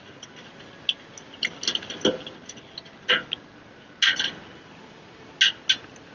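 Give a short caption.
Live mackerel flopping in a stainless steel sink, its body slapping the metal in irregular sharp taps and clicks.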